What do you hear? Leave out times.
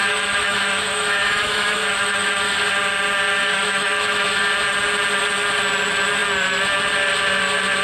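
Electric motors and propellers of a small remote-controlled drone heard from its onboard camera: a steady buzzing whine made of several pitched tones that drift slightly up and down as the throttle changes.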